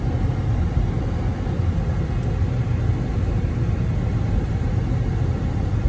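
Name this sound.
car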